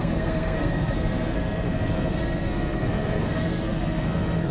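Helicopter in flight, heard from inside the cabin: a loud, steady engine and rotor drone with a thin, steady high whine over it.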